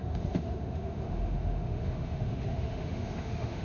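Steady engine and road rumble heard from inside a vehicle's cab as it drives slowly, with a steady low hum.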